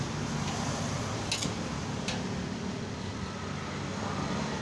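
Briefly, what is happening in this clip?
Steady mechanical hum.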